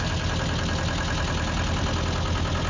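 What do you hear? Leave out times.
Diesel engine of a multi-axle modular heavy-haul transporter rig running steadily at low revs, a constant low hum that hardly changes.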